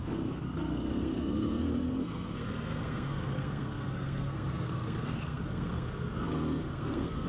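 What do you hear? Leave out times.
Off-road racing dirt bike engine revving up and down again and again as the rider accelerates, shifts and backs off, with no let-up in the engine sound.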